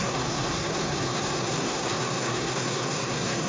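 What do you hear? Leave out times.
Diesel engine of a borewell drilling rig's air compressor running steadily.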